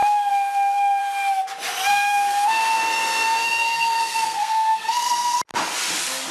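Steam locomotive's whistle blowing one long, loud blast. It breaks off briefly about one and a half seconds in, then sounds again a little higher and edges up in pitch near the end before cutting off suddenly. A hissing noise follows.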